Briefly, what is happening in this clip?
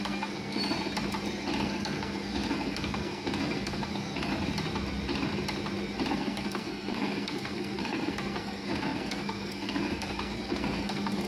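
Filigree profile forming machine running: a steady motor hum under rapid, regular mechanical clicking from its forming tools.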